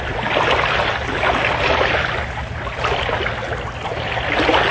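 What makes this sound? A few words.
waves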